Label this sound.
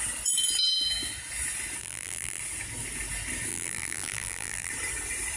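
steam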